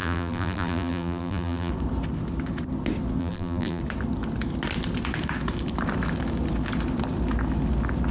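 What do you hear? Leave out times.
Blocks of Westside Barbell gym chalk, topped with cornstarch paste, being crushed and broken apart by hand: crunching and crumbling with many sharp snaps.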